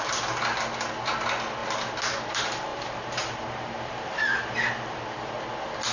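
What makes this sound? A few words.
rat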